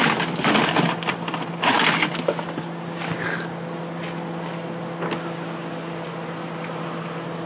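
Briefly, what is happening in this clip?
Clatter of small hard plastic drainage pieces rattling and tumbling inside a car.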